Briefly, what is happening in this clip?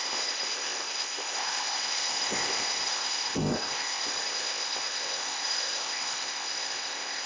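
F/A-18 Super Hornet jet engines running on a carrier flight deck.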